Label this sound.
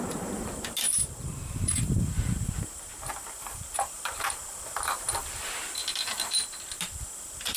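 rifle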